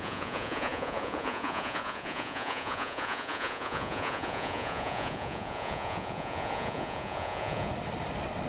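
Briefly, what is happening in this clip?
Steam-hauled passenger train, led by an LMS Royal Scot class 4-6-0, passing close by while working hard uphill. The coaches clatter over the rail joints.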